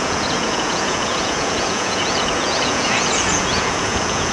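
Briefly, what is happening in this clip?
Outdoor garden ambience.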